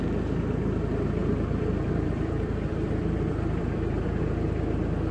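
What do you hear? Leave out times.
An engine running steadily at an even speed.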